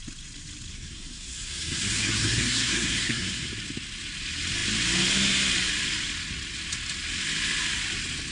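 Toyota Corolla stuck in deep snow, its engine revving up in two surges a few seconds apart over a steady idle while the tyres spin and churn the snow without getting grip.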